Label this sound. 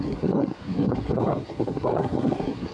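people talking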